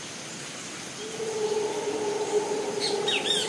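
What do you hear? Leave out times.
Rainforest ambience.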